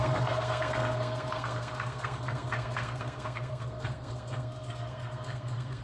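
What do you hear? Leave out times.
Electric sewing machine stitching fabric.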